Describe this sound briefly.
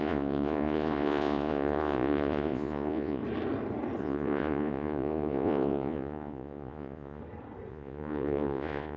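A Belgian Air Component F-16 Fighting Falcon's single Pratt & Whitney F100 turbofan in afterburner flying past.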